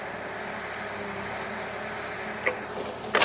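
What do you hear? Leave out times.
Excavator engine running steadily.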